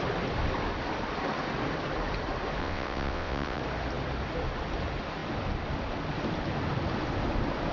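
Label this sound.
waves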